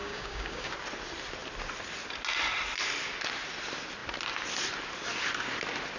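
Ice hockey play on the rink: skate blades scraping the ice and the clack of sticks and puck. There are scattered sharp knocks, the loudest two about two and two and a half seconds in.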